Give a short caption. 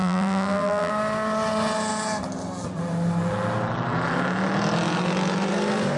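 Race cars accelerating hard past at a sprint event, engines revving up through the gears.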